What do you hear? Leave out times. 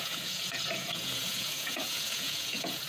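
Sliced onions and garlic sizzling in hot oil in a metal pot, the hiss starting suddenly as the onions go in, while a metal utensil stirs them with frequent clinks and scrapes against the pot as they are sautéed.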